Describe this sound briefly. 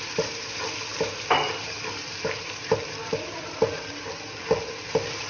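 Beaten eggs and potatoes frying with a steady sizzle in an aluminium pressure-cooker pan.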